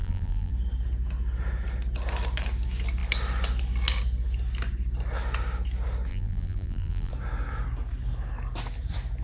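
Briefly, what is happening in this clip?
Scattered light metallic clicks and taps, some in quick clusters, as a wrench works high-pressure fuel line fittings onto an engine's fuel rails, over a steady low hum.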